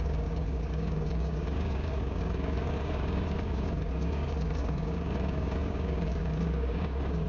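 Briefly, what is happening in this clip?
Polaris Pro XP side-by-side's engine running steadily as it drives along a trail.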